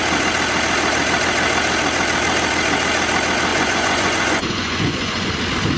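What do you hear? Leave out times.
Gardner 6LW six-cylinder diesel engine running with a dense, bright clatter.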